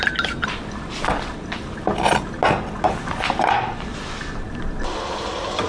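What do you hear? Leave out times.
A metal utensil clinking and scraping against a ceramic bowl as a soy-sauce mixture is stirred, with sharp ringing clinks.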